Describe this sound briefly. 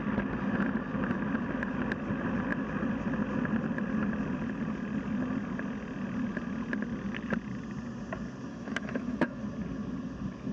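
Wind rushing over the microphone of a handlebar-mounted camera, with tyre and road noise from a bicycle riding along a paved road.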